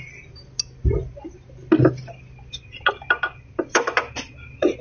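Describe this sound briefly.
Scattered light clicks, taps and metallic clinks from hands working loosened drive belts off the crankshaft pulley of a Mitsubishi 4D56 engine.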